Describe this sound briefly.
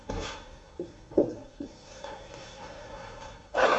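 Marker writing on a whiteboard: a string of short squeaks and taps as figures are written.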